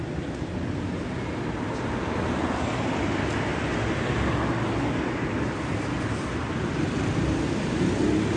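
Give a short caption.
Street traffic.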